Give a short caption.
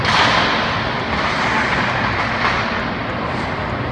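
Ice hockey skates scraping and hissing on the rink ice.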